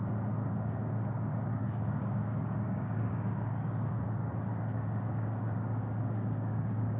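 Steady low hum over a constant rushing noise, with no change in level.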